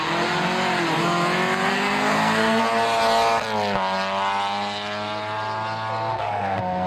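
Classic BMW 02-series rally car's four-cylinder engine accelerating hard, its pitch climbing through the revs. About halfway in the pitch falls sharply, as at an upshift, then climbs again, with another drop near the end.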